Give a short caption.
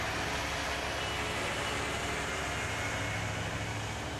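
Water pumps running steadily with a deep engine hum as a sunken boat is pumped out.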